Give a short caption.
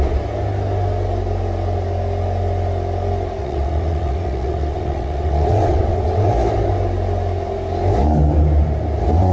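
Hyundai Kona N's 2.0-litre turbocharged four-cylinder running with its exhaust blipped repeatedly, punctuated by a dozen or so sharp pops, echoing off the concrete of an underground garage.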